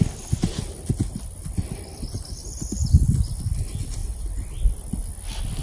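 Hoofbeats of a grey Connemara mare cantering on grass, a run of dull low thuds.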